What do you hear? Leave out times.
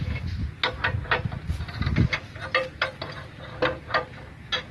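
A socket wrench on a long steel bar working a bolt on an excavator's undercarriage track guard: irregular metallic clicks and knocks.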